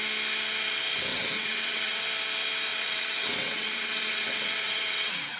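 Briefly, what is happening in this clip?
Electric hand mixer running steadily, its twin beaters whipping cream in a glass bowl.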